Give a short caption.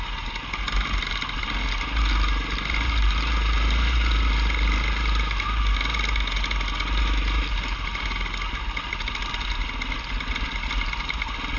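Dirt bike engine running at steady trail-riding speed, heard from a camera mounted on the bike, with heavy wind rumble on the microphone.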